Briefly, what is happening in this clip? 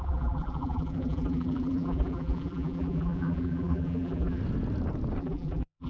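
Motorcycle running steadily at riding speed, its engine drone mixed with heavy wind rush on the microphone.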